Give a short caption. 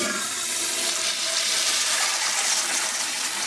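Flushometer valve on a wall-hung American Standard Afwall toilet flushing.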